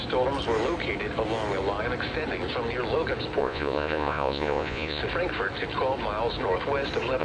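Speech only: a voice over a radio reading out a severe thunderstorm warning.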